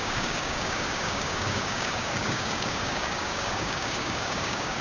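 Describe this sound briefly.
Steady rain falling on hard surfaces.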